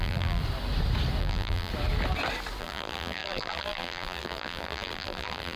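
Street hockey play on asphalt: a string of sharp clacks from sticks and the ball on the pavement in the second half, with players' voices calling out.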